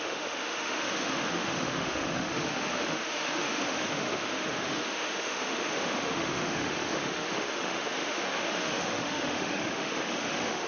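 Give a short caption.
Mercedes Arocs 1833 street sweeper at work: a loud, steady rushing from its suction blower, rotating brushes and water spray.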